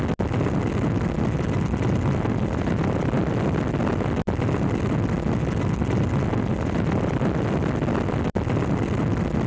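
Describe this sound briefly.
Steady roar of an aircraft in flight heard from on board, engine noise mixed with wind rush.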